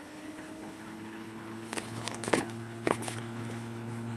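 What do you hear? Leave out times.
Small air pump in the pneumatic rehabilitation glove's control unit running with a steady hum, its pitch creeping up slightly as it pressurises the finger actuators.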